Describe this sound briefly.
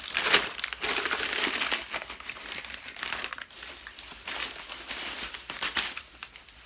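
Plastic shopping bag crinkling and rustling as hands rummage in it.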